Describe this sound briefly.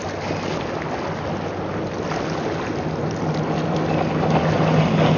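Big center-console boats on multiple high-powered Mercury outboards running at speed through inlet chop: a steady outboard drone over rushing water and hull spray.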